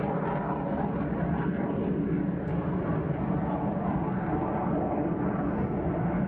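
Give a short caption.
Jet aircraft engines with a loud, steady roar.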